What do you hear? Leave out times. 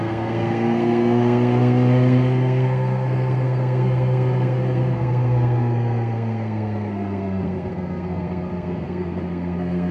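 BMW S1000XR's inline-four engine pulling in sixth gear at low revs, running smoothly. Its note climbs slowly and falls away several times as the throttle opens and closes, over a steady hiss of wind and tyres.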